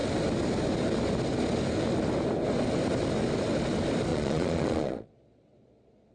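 Hot air balloon's propane burner firing overhead: a loud, steady rushing blast that dips for an instant about two and a half seconds in and cuts off sharply when the valve closes, about two-thirds of the way through.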